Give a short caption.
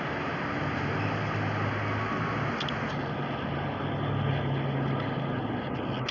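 Steady outdoor background noise with a low rumble, like distant traffic, and a few sharp clicks.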